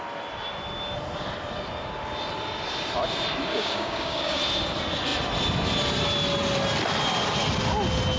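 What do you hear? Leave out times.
Electric ducted fan (90mm EDF, 1750Kv motor) of a SebArt Fiat G.91 RC jet whining in flight, a steady high whine.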